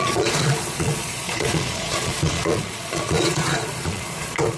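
Spatula stirring and scraping potato and minced-meat keema in a metal pot, with several sharp knocks of the spatula against the pot over a steady sizzle of frying. The masala is being fried down (bhuna) on high flame before water goes in.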